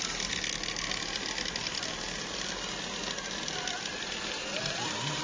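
Scale RC crawler driving through mud and brush: a steady crackling hiss of tyres on twigs and wet ground. Near the end, its small electric motor whines, rising and falling in pitch.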